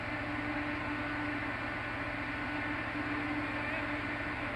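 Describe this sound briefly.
A boat's engine running with a steady drone, a humming tone in it fading in and out.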